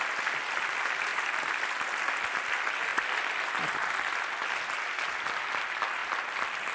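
Audience applauding steadily, fading out near the end.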